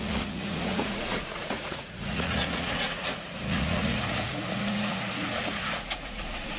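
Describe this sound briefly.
Toyota Tacoma pickup's engine revving up and easing off over and over as the truck crawls up rock ledges.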